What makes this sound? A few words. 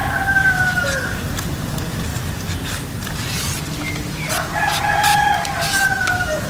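rooster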